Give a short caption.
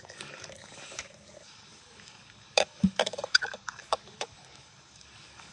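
Glass bottles of strawberry compote clinking and knocking against each other as they are set side by side in a blanket-lined basket.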